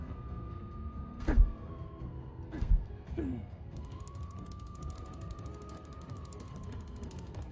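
Emergency siren wailing in a slow rise-and-fall, rising quickly, holding and then sliding down before rising again about every four seconds, over a fast, even ticking. Two loud thuds with a dropping pitch land about one and a half seconds in and again about three seconds in.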